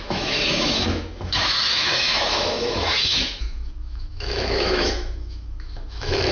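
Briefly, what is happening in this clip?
Hand plane shaving the edge of a white oak board: a series of rasping strokes.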